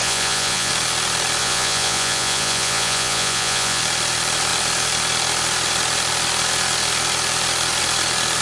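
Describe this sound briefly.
Industrial sewing machine running continuously.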